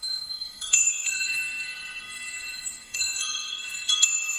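Wind chimes ringing: clusters of clear, high metal tones struck about once a second, each note ringing on and slowly dying away.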